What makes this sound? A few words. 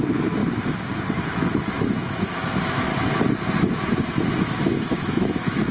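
wind noise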